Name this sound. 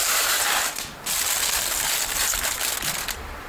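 aluminium foil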